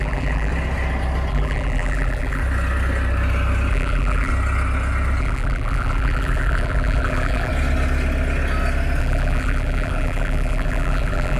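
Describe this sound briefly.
Crawler loader's engine running steadily while the machine creeps forward on its tracks.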